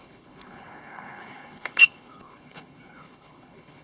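FNIRSI LCR-P1 component tester giving one short, high beep about two seconds in, just after a light click of its TEST button, as it starts testing a transistor. Faint handling noise comes before it.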